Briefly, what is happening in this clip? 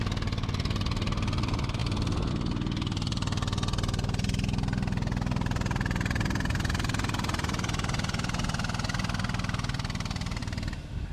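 Small engine of a motorized snow tow idling steadily with a low rumble.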